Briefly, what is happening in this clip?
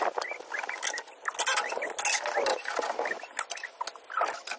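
Steel scaffold tubes and couplers clinking and knocking against one another, a rapid, irregular run of short metallic clicks and clanks as tubes are handled and fixed into the frame.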